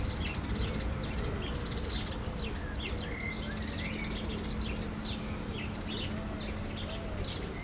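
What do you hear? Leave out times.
Several songbirds singing in a near-continuous run of quick, high chirps and trills, over a faint low hum.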